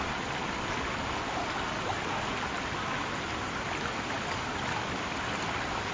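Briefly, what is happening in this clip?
Clear mountain stream running over rocks and through shallow pools, a steady rush and burble of water.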